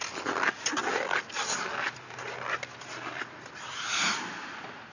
Sound effects > Other
Ice Hockey Sound Library LR Strides with stop
Taking clear, exaggerated, deep-cutting strides past the microphone to create a skating doppler effect for various design purposes.